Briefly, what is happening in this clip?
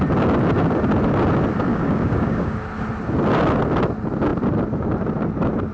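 Wind buffeting the phone's microphone from a vehicle travelling at highway speed, over steady road and engine noise, with gusty surges that come and go.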